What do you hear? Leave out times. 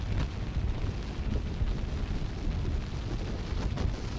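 Heavy wind noise buffeting the microphone of a camera mounted on a moving sport motorcycle.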